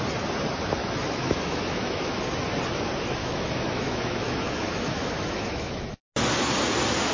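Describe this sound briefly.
Floodwater rushing through a street: a loud, steady rush of water.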